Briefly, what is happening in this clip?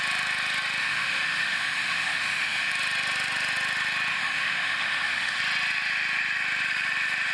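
Small gasoline engine of a Mott hammer knife flail mower running steadily.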